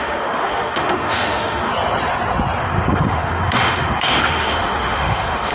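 Hammer tapping on the handles of two screwdrivers levered against the ends of a snap ring on a Toyota C60 transmission shaft, driving the ring partway off. A few separate sharp taps, the two loudest about half a second apart in the second half.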